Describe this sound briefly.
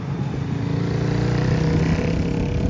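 A motor vehicle passes close by.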